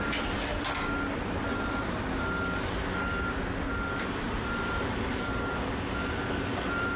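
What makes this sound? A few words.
reversing alarm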